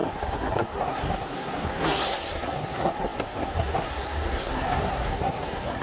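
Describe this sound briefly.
Category-4 Hurricane Laura's inner-core winds blowing hard and without letup, a dense rush with a steady howl running through it, the sound often likened to a freight train.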